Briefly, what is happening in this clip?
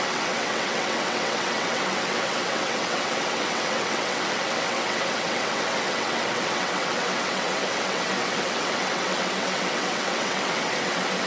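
Steady hiss with a faint low electrical hum and a thin high tone, unchanging throughout, with no ticking.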